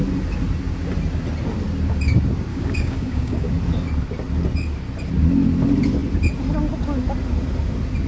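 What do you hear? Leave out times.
Off-road jeep engine running at low revs on a bumpy dirt track, with scattered knocks and rattles from the jolting.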